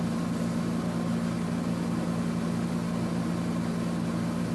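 A steady low hum with a faint, even hiss behind it, unchanging throughout.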